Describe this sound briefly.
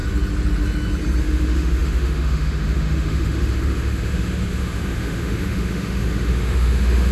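Interior of a 2009 MAN 16.240 city bus under way, heard from the rear seats: the rear-mounted diesel engine and Voith automatic gearbox under a heavy low rumble.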